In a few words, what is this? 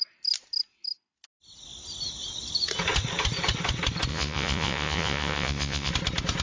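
toy water pump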